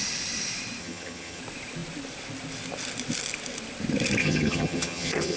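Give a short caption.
Scuba diver breathing through a regulator, heard through an underwater camera housing.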